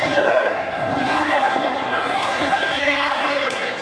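Spectators shouting and yelling at once in a gymnasium, many overlapping voices echoing in the large hall.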